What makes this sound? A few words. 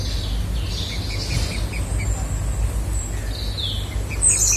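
songbird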